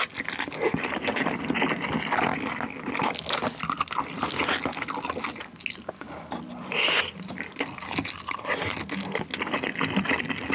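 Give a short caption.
Close-miked chewing of a mouthful of rice with duck in red pepper paste sauce: wet, irregular smacks and clicks of the mouth.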